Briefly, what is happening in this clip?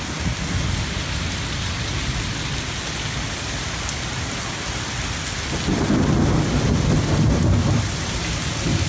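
Heavy thunderstorm downpour.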